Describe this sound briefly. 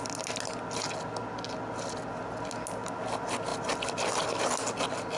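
Slime being squeezed and stretched in the hands close to the microphone.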